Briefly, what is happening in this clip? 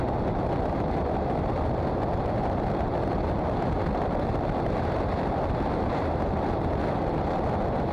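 KTM 950 SMR motorcycle cruising at steady road speed: a constant rush of wind on the camera's microphone over the drone of its V-twin engine, with no change in pace.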